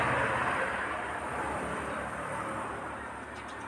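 Background rushing noise with a low hum, loudest at the start and slowly fading.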